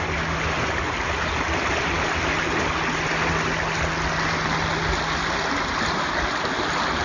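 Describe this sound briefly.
The Stanislaus River running high and fast: a steady rush of fast water swirling over the riverbed and around a flooded tree.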